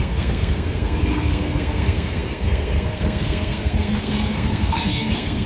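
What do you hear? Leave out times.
Approaching MEMU (mainline electric multiple unit) train: a steady low rumble, with its horn sounding five long blasts.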